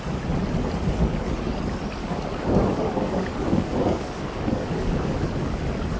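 Thunder rumbling low over a steady hiss of rain, the rumble swelling about two and a half seconds in.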